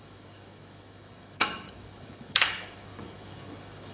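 A snooker shot: a sharp click of the cue tip striking the cue ball, then about a second later a louder crack as the cue ball hits the pack of reds and splits them.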